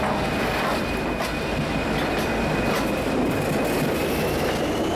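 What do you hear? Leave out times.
Freight train of hopper wagons rolling slowly past, wheels clicking over rail joints.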